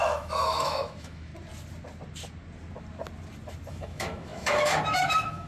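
Aseel roosters crowing, one crow at the start and another about four and a half seconds in, over a steady low hum.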